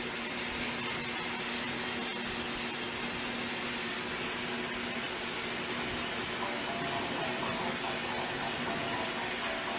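Steady hiss of a glassblowing lathe burner's flame, with a steady low hum running under it from the glass lathe.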